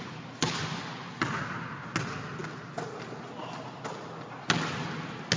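A basketball bouncing on a hardwood gym floor, dribbled about seven times at a steady pace a little under a second apart. Each bounce echoes in the large hall.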